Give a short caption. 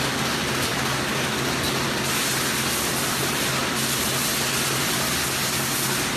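Square-bottom paper bag making machine running steadily: a continuous mechanical noise with a low hum underneath.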